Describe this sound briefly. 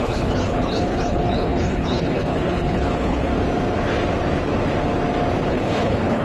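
Steady rumble and hum of urban traffic.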